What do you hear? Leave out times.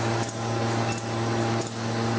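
PT 230 envelope glue and strip-applying machine running at speed: a steady motor hum under an even, repeating clatter of its feed and roller mechanism, one stroke per machine cycle.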